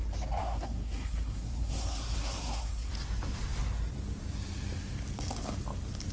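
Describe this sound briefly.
A teaspoon of baking powder tipped into a glass bowl of flour.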